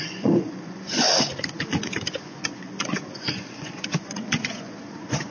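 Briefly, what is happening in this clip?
Computer keyboard keys being typed in short irregular runs, mixed with mouse clicks.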